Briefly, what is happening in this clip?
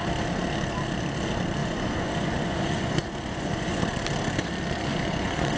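Several riding lawn mower engines idling together in a steady, continuous mixed running, with no revving.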